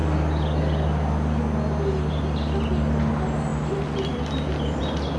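Piston engine and propeller of a small single-engine light aircraft flying overhead, a steady low hum, with short high chirps scattered over it.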